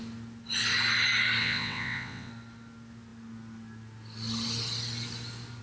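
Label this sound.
breathing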